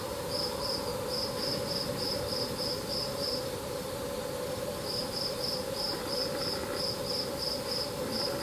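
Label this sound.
cricket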